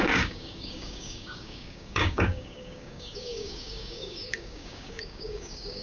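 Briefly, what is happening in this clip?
Metal parts of an old compressor being handled and set down on a bench, with scattered knocks and clatters.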